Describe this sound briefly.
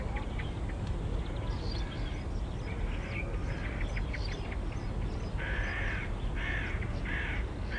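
Hooded crows cawing.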